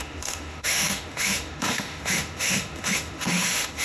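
Cordless drill spinning a stainless steel pork-shredder attachment in short repeated spurts, about two a second, each a brief whir that spins up and stops. It is shredding smoked pork butt.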